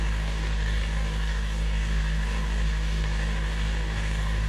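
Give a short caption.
Sailboat's inboard engine idling steadily, with a faint, steady high squeak from the alternator, which is charging the batteries in bulk.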